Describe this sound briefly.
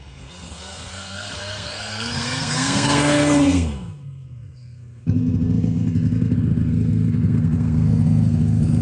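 An engine approaches, grows louder and passes close by, its pitch dropping as it goes past.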